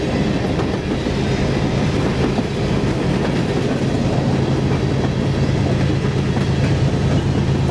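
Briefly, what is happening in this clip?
Freight trains rolling past close by, steel wheels clacking over the rail joints under empty coal hoppers and double-stack container cars, with the low drone of the diesel locomotives' engines beneath.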